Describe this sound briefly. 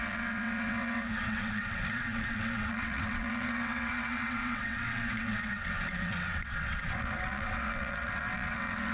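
Peugeot 106 rally car's engine heard from on board, pulling hard through the revs and dropping back at each gear change, over and over, with road and wind noise underneath.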